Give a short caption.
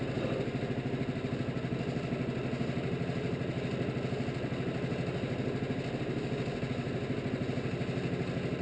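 Wood-Mizer LT15 bandsaw mill's gas engine running steadily at a constant speed as the sawhead travels along a cedar log.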